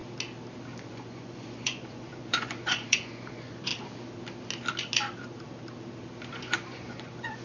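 Scattered small clicks and ticks, about a dozen at irregular intervals and most of them in the middle few seconds, as a baby lies on a mat and moves, over a faint steady hum.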